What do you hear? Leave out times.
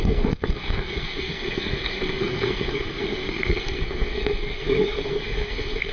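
Muffled rumble of flowing river water, picked up by a camera microphone held under the surface of a stream.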